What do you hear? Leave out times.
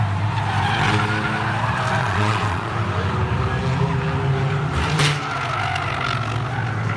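Several banger-racing cars' engines running and revving together, rising and falling in pitch, with tyres skidding on the dirt track.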